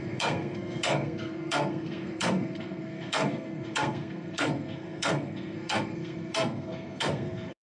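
Sledgehammer blows on the steel top of a grab's hydraulic cylinder, metal on metal, about a dozen evenly spaced strikes at roughly three every two seconds, each with a short ring, over a steady machinery hum.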